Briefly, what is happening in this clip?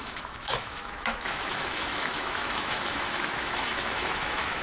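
Burdock root strips simmering in a sweet, sticky sauce in a nonstick frying pan: a steady bubbling sizzle as the sauce reduces, with scattered sharp pops.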